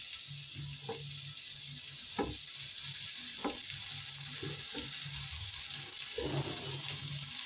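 Boiled sweet potato pieces sizzling in ghee on a hot nonstick tawa as they are laid down one by one, with a few soft taps as pieces go down. The sizzle grows slightly louder as more pieces go on.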